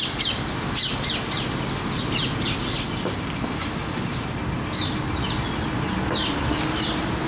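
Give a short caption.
Birds chirping over and over in short, high, quickly falling notes.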